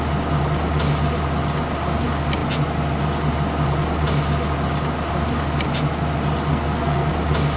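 Steady mechanical hum of an elevator car travelling upward, with light clicks about every second and a half.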